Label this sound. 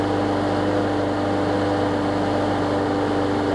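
lawn mower engine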